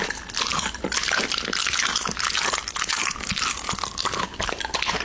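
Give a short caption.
Golden retriever chewing and biting raw meat, a dense, continuous run of wet crunching and smacking clicks, with licking at the wooden plate it eats from.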